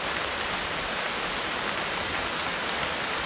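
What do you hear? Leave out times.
Steady medium rain falling on a roof of dried leaves, with scattered sharper ticks of single drops.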